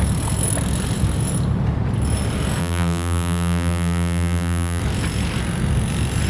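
Steady low engine rumble of a boat, mixed with wind on the microphone, and a faint high whine.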